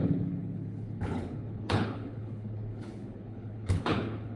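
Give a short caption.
Butchering beef on a cutting board: irregular thuds and knocks of the knife and meat slabs hitting the board.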